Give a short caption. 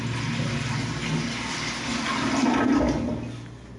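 Water poured from a bucket into a newly mounted flushometer toilet bowl and rushing down its drain, a test of the wax ring seal for leaks.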